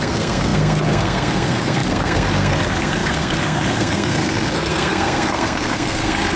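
A steady idling-engine hum with water trickling and splashing as bass are lifted dripping out of a boat's livewell.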